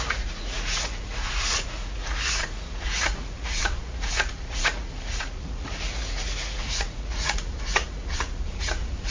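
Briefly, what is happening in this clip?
A paper tissue rubbed in repeated short strokes across the plastic skin of a model aircraft wing, a dry rustling swish with each stroke, as a dried enamel wash is wiped back to leave streaks.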